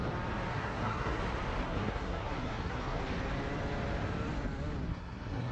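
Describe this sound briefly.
Rotax 125 single-cylinder two-stroke kart engine at racing speed, recorded onboard.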